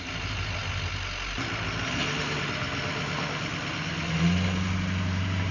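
An engine running steadily, its note strengthening about four and a half seconds in.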